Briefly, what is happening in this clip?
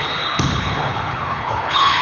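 A volleyball rally in a gym hall.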